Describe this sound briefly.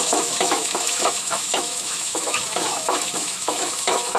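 Wooden spatula scraping and clattering against a non-stick frying pan as chopped garlic sizzles in hot oil.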